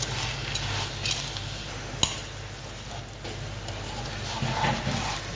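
A metal spatula clicking and scraping against a frying pan as a paratha is moved and turned in it, a few sharp clicks spread through, the loudest near the end.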